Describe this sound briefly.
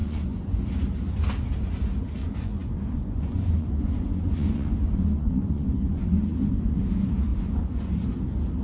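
Steady low rumble with a few scattered light knocks and clicks as young cedar trees are shifted about in a bonsai pot.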